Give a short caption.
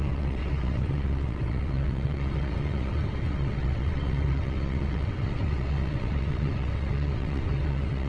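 Vehicle engine running with a steady low rumble, heard from inside the cabin.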